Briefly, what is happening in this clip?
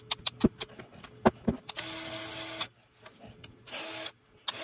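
Aiwa AD-3150 cassette deck transport mechanism: a run of sharp clicks and rattles from its levers and gears.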